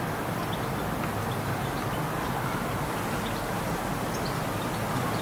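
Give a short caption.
Steady low rumble of distant urban traffic.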